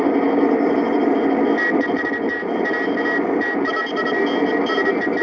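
Shortwave radio receiver tuned to 14030 kHz, in the Morse section of the 20-metre amateur band: hissing band noise with Morse code tones keyed in dots and dashes, one starting about two seconds in and a second, higher one joining near four seconds.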